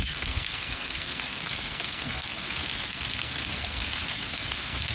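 Heavy rain and hail falling on rock and brush: a steady hiss dotted with many quick sharp ticks of hailstones striking.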